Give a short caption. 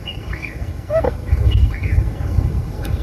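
Birds calling: scattered short chirps.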